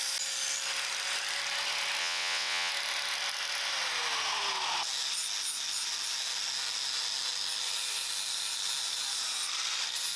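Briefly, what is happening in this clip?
Electric angle grinder running, its abrasive and sanding discs grinding the faces of a steel axe head: a steady motor whine under a hissing scrape of disc on steel.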